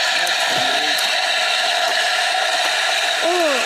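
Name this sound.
toy toilet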